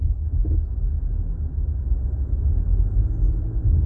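Road noise inside a moving car's cabin: a steady low rumble.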